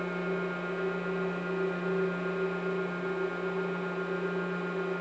This is the biggest dump of Belgium. A big pump is extracting gas from the garbages. The recorder is placed into the pump snail form.